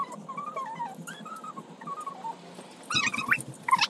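High, wavering whines from an animal, with a louder, sharper cry about three seconds in.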